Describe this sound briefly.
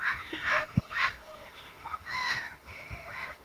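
Crows cawing faintly, about a dozen short calls in a row.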